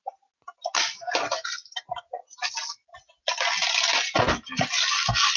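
Plastic shrink-wrap being peeled off a sealed trading-card hobby box: scattered crinkles and ticks at first, then dense crinkling from about three seconds in. Two dull knocks come in the second half.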